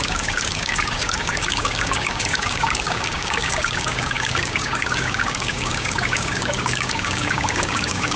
Recording of a very small stream inside the woods. This rivulet has no name, as it's so small ! But there's an impressive basin, probably because of the agricultural runoff.
Chaumont-Gistoux, Belgium, 15 August 2016